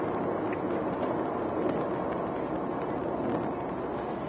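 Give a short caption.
In-cabin road noise of a Suzuki Alto (HA36S) with a 660 cc naturally aspirated engine and CVT, cruising at expressway speed.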